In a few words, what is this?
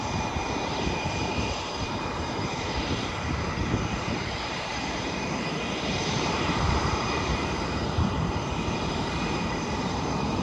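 jet engine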